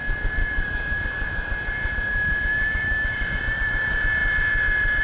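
Radio-controlled model helicopter flying overhead: a steady high whine from the motor and rotor over a rapid, even low pulsing.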